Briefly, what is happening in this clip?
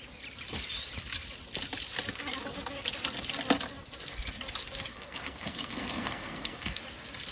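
African savanna elephant chewing and pulling at thorny acacia branches: a dense, irregular crackle of snapping twigs and rustling leaves.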